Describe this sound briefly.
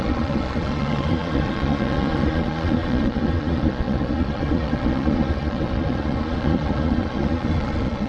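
2020 BMW S1000XR's inline-four engine running at a steady cruise, with rushing noise underneath.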